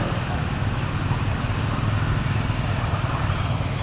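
Steady low rumble under a faint even hiss, with no distinct events.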